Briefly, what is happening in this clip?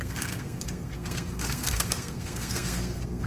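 Quick, irregular crackling ticks in clusters, mixed with the rustle of parchment paper, as almond-flour flatbread dough is pressed onto a hot griddle and the paper is peeled away.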